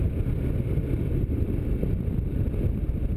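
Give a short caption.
Kawasaki Versys motorcycle engine under way at road speed, with a dense low rumble of wind over the microphone.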